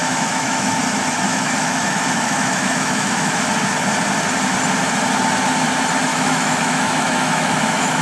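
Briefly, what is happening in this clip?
John Deere S680 combine with a 635FD flex draper header running under load while direct-harvesting pinto beans: a steady drone of engine and threshing machinery with a thin steady whine.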